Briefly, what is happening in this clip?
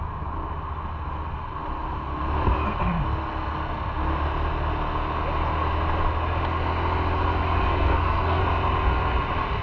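Motorcycle running at road speed, a steady engine drone mixed with wind and road noise.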